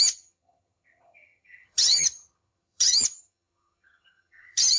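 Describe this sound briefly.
Male olive-backed sunbird (sogok ontong) calling.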